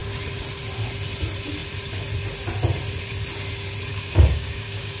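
Sliced onions sizzling as they fry in hot oil in an aluminium pressure cooker, a steady hiss with a low thump about four seconds in.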